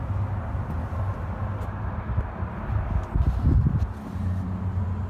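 Handling noise on a handheld camera's microphone as it is moved into a car's cabin: a cluster of low thumps and rumbles about three seconds in, over a steady low hum.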